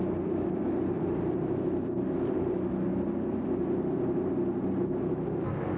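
Passenger ferry's engine droning steadily under way, a low hum over a rushing noise. Its tone shifts slightly about six seconds in.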